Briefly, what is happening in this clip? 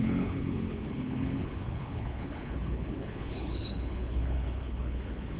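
Street traffic.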